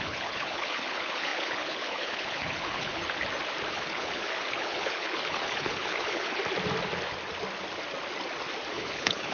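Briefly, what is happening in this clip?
Small forest stream running over stones and roots: a steady rush and babble of water.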